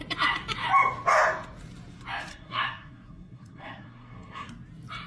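A dog barking over and over in short barks, loudest between a half and one and a half seconds in.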